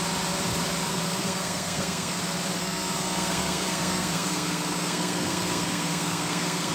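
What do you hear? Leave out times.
Bus engine running steadily at cruising speed, heard from inside the driver's cab together with road and wind noise.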